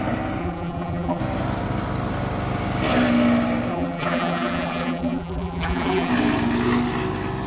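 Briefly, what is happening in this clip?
Honda-powered GTM GTS 1300 petrol garden chipper/shredder running steadily. Repeated surges of shredding noise come as leafy branches are fed in, and during several of them the engine note dips briefly under the load.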